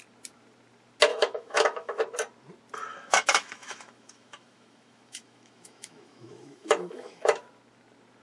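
Metal wrench sockets clinking and clattering as they are picked out and tried for size on a bolt, in several short bursts of clicks with quiet gaps between.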